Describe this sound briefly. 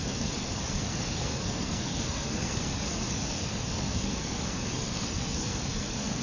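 Mountain stream rushing steadily over rocks and small falls, a constant roar of white water.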